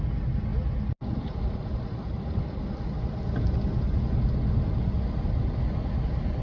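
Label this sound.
chainsaw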